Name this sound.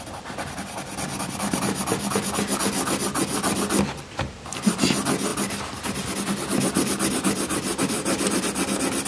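pencil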